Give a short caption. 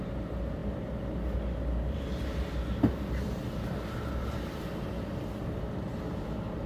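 Steady hum and low rumble inside the cab of a standing tram.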